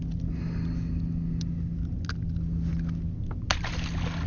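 Steady low rumble of wind and water on the kayak, with a constant low hum underneath. A few sharp clicks and brief rustles of a soft-plastic lure and tackle being handled.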